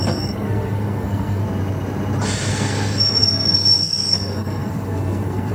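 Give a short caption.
Diesel-electric multiple unit's English Electric diesel engine running at a station stop.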